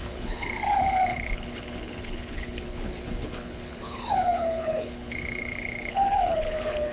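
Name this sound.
dog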